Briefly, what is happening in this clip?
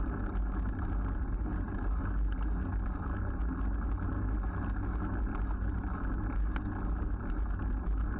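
Steady, loud rumble of riding noise, with wind on the microphone and road noise and a faint low hum underneath.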